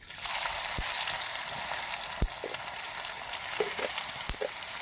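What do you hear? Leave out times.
Food frying in hot oil in a cooking pan.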